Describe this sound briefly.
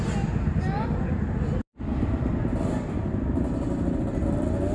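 Town street ambience.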